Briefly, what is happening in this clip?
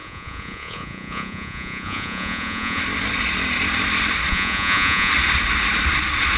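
Motocross bike engine heard from on board the bike while riding a dirt track, its revs rising and falling repeatedly as the rider works the throttle through the track's sections.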